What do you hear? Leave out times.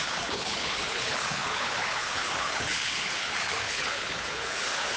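Ice hockey play: a steady hiss of skates on the ice with a few sharp clacks of stick and puck, and voices in the background.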